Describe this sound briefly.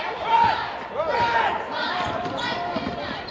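A basketball bouncing on a hardwood gym floor during play, with many sharp ball impacts, over a steady echoing babble of crowd and player voices in a large gymnasium.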